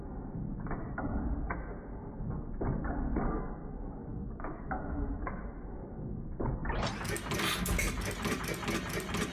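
1909 Domestic 1 hp hit-and-miss engine running, with an uneven beat of knocks and clicks over a low rumble. About seven seconds in the sound turns brighter and a little louder.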